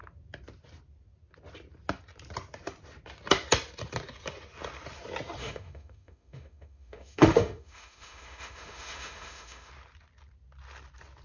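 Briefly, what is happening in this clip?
Cardboard gift box and tissue-paper packing handled by hand.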